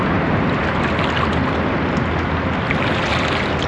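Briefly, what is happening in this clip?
Steady rushing noise of Rhine water lapping at a stony riverbank, mixed with wind on the microphone.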